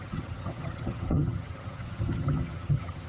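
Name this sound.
waves on kayak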